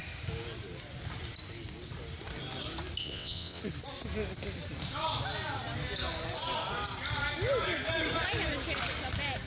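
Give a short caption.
Basketball bouncing on a hardwood gym floor, with indistinct chatter from players and spectators echoing around a large hall.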